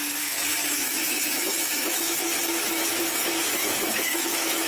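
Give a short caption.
Angle grinder with an abrasive disc grinding the rusty steel teeth of an old rake to sharpen them.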